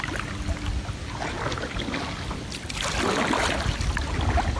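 Kayak paddle strokes splashing in slow river water, the loudest stroke a little after halfway, over a steady low rumble.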